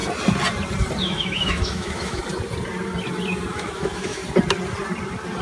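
Honeybees buzzing around an open, smoked top bar hive: a steady low hum, with a few faint knocks.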